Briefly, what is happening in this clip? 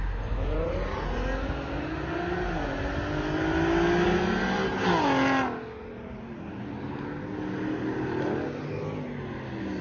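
Several cars driving past one after another, starting with a deep engine rumble.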